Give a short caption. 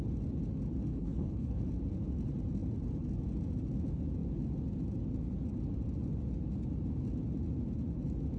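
Boeing 737-900 heard from inside the cabin during takeoff: its CFM56-7B turbofans at takeoff power, a loud, steady, deep rushing noise mixed with airflow and rolling rumble.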